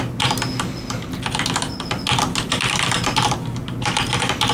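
Computer keyboard being typed on, keys clicking in quick runs with short pauses between.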